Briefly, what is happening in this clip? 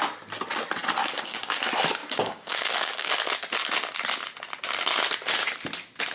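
Foil blind-box bag crinkling in irregular bursts as hands pull it out of its small cardboard box and work it open.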